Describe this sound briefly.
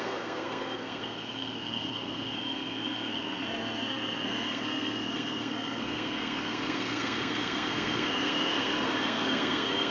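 Fendt Favorit 924 tractor working under load as it pulls a land-levelling board through loose soil: a steady engine and drivetrain sound with a high whine over it, and a dense rushing noise of earth being pushed along by the blade.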